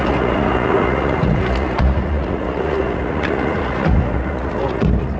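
Car doors being handled and shut as passengers step out: a few short thumps, the heaviest about 2, 4 and 5 seconds in, over steady outdoor background noise.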